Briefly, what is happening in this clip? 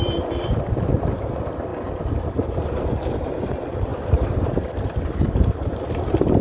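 Motorcycle riding at low road speed, its engine running under heavy wind buffeting on the microphone, the noise rising and falling unevenly.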